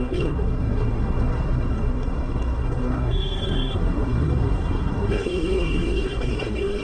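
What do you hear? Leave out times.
Royal Enfield Standard 350's single-cylinder engine accelerating again and again while riding, pulling cleanly with no misfire, which the rider puts down to a new fuel tank and fuel pump. Over the riding noise, vehicle horns honk in several long, steady blasts.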